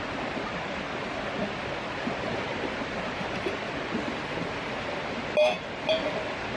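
Creek water flowing steadily. About five seconds in, a stainless steel mug clinks against the metal Lixada wood stove three times as it is set down, each clink ringing briefly.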